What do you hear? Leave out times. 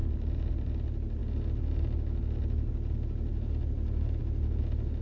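Outboard motor of a small river launch running steadily at cruising speed, a loud low drone with steady overtones, over the rush of water in the wake.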